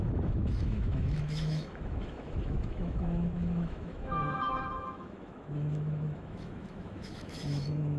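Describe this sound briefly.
River current rushing past.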